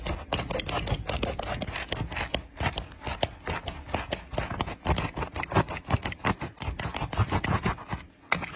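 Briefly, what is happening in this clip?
Utility knife blade sawing back and forth through the glued seam between a basketball shoe's upper and its foam midsole, cutting the upper away from the sole.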